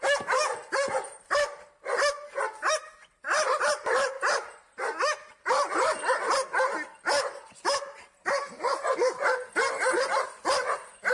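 Anatolian shepherd (Kangal-type) dogs barking furiously in fast, almost unbroken volleys of several barks a second. This is the agitated, aggressive barking of guard dogs worked into a rage on their chains.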